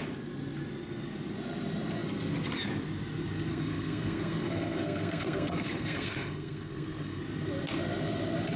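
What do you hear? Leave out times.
Steady low mechanical hum, like a small motor running, with scattered sharp clicks and knocks through it.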